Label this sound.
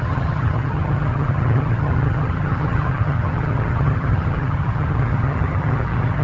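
background noise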